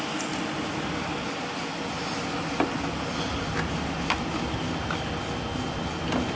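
Steady low rumble of machinery running, with a few faint clicks over it.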